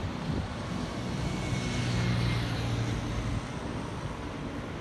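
Engines of a twin-engine narrow-body jet airliner on final approach: a steady noise with a low hum that swells about two seconds in, then cuts off suddenly about three and a half seconds in, leaving a fainter steady hiss.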